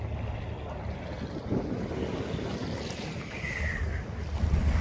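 Wind buffeting the microphone over sea water washing against a concrete seawall, a steady low rumble that swells in gusts. A short high squeak sounds about three and a half seconds in.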